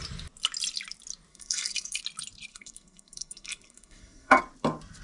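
Spring water poured from a bottle into a metal pot, splashing and trickling, then tapering off. Two short knocks follow near the end.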